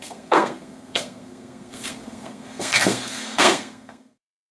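A few short, sharp knocks or clicks over a steady low hum, the loudest about three seconds in; everything cuts off abruptly near the end.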